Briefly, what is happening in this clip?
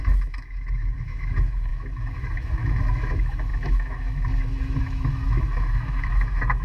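Heavy wind rumble on the microphone and rushing water as a Nacra 5.0 catamaran sails fast.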